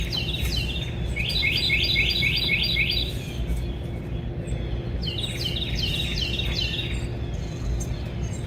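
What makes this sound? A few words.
bird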